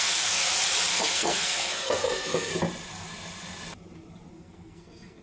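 Chopped tomatoes, garlic, cashews and green chillies sizzling in hot oil in a nonstick pan while being stirred with a silicone spatula, with a few sharp knocks and clinks about one and a half to two and a half seconds in. The sizzle then drops as the pan is covered with its glass lid, and after a sudden cut about three and a half seconds in only a faint, dull hiss remains.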